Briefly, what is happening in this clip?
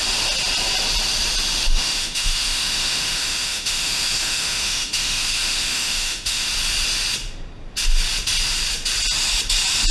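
Tuba TR300 HVLP gravity-feed spray gun hissing steadily as it sprays clear coat.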